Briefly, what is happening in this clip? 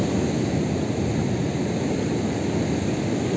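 Surf breaking on a beach as a steady wash of noise.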